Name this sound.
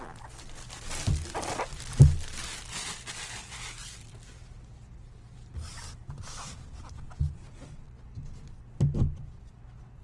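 cardboard box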